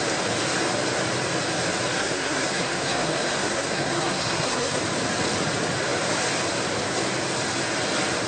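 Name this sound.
surf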